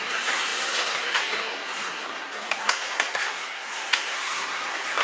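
Ice hockey play in an arena: a steady rink hubbub broken by about six sharp clacks of sticks and puck, scattered through the middle and toward the end.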